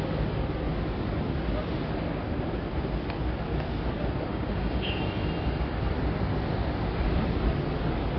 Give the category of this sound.
Soundscapes > Urban